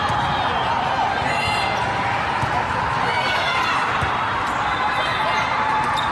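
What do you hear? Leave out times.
Volleyball rally in a large hall: a few sharp hits of the ball over a steady background of crowd chatter.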